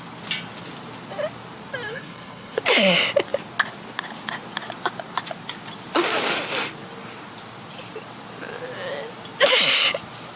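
Thin plastic cup clicking and crackling as a German Shorthaired Pointer puppy carries it in its mouth. Two loud short bursts, each falling in pitch, come about two and a half seconds in and near the end.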